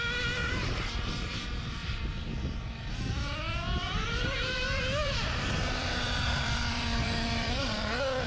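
Novarossi nitro engine of a Kyosho Inferno MP10 RC buggy running at high revs, its whine held high, then falling and climbing again as the throttle is worked. It drops to a low steady note about five and a half seconds in, then gives several quick rev blips near the end.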